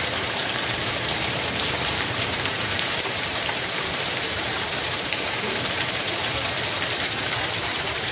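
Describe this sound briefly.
Steady rain falling on a wet gravel yard and a puddle, with a stream of water splashing into the puddle.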